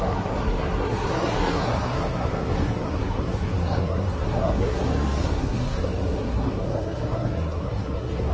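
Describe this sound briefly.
Busy city street ambience: a steady low rumble of traffic, with passersby's voices heard now and then.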